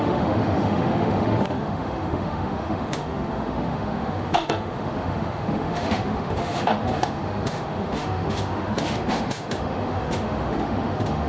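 Metal spoon pressing and scraping soy pulp in a fine-mesh strainer over a stainless steel pot, with scattered sharp clicks and taps of spoon on metal from about three seconds in, over a steady background hum.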